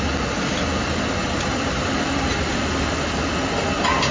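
Steady low rumble of engine noise on an airport ramp, with a few sharp knocks near the end as a baggage cart's tow bar and hitch are handled during coupling.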